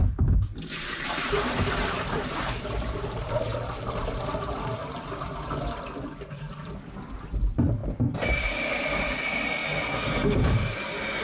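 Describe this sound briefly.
Drain snake being worked in a grease-clogged kitchen sink drain.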